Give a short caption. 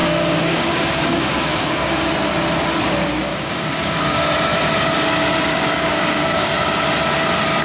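Hyundai HX210AL excavator's diesel engine running steadily under work, with a steady whine over the engine note.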